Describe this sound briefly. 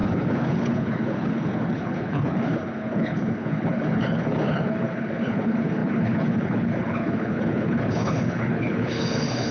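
103 series electric train heard from inside a motor car while running: steady rolling and motor noise with scattered rail-joint clicks.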